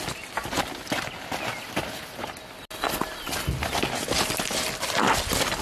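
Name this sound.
footsteps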